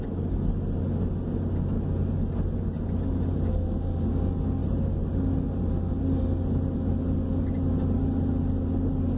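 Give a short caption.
Hydraulic excavator's diesel engine running steadily under working load, heard from inside the operator's cab, with the machine's tone shifting slightly as the boom and bucket are worked.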